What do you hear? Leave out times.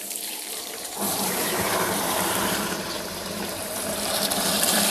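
Dishwasher pump, rigged as a water pump under a bucket, humming steadily while its jet of water from the drain hose hisses and splashes onto paving stones.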